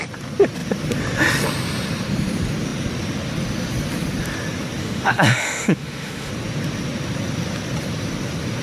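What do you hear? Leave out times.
Backpacking gas canister stove burning steadily with a rushing hiss.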